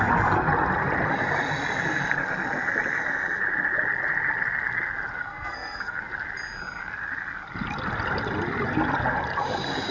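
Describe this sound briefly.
Scuba divers' regulators heard underwater.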